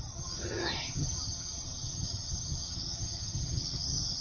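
Outdoor mountain-camp ambience: a steady high-pitched hiss or chirring, with wind rumbling on the microphone and a short call about a second in.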